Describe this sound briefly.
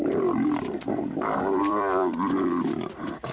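Lions growling and snarling over a kill as they feed, a jostling squabble for the meat.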